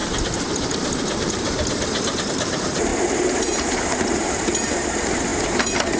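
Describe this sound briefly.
Miniature ride-on railway train running along the track: a steady mechanical rumble and rattle of the train in motion.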